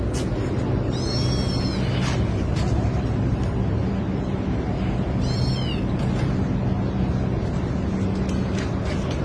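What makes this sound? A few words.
cat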